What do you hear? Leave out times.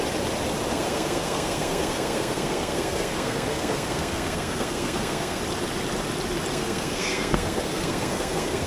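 Mountain headwater stream running steadily over rocks, its water still high after heavy rain.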